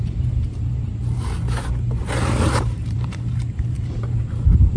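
Packing tape being peeled off a cardboard box: a short rip about a second in, then a longer, louder rip a second later. A low thump near the end.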